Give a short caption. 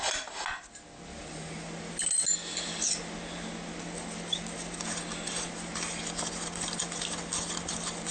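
Metal clinks and taps as an Allen key works on the steel parts of a milling vise.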